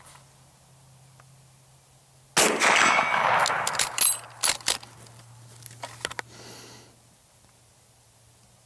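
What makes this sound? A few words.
rifle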